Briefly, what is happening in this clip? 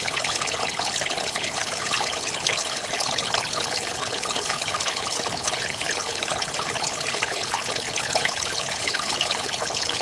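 Water steadily trickling and splashing, an even rushing sound with fine flickers and no sudden events.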